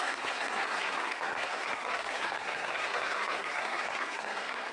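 An audience applauding: many hands clapping, loud and steady.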